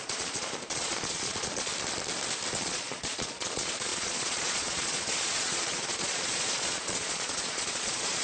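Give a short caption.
A long string of firecrackers bursting in rapid succession, a dense, unbroken crackle of bangs that starts abruptly.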